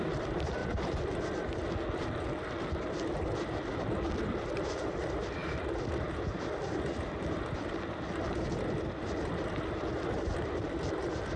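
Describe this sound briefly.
Bicycle riding noise: steady wind rumble on the microphone over a constant hum from the rolling bike, with scattered small clicks and rattles.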